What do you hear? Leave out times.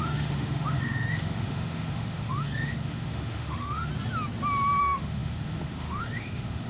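Baby macaque crying.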